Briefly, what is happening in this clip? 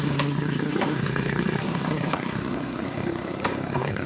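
A motorcycle engine running.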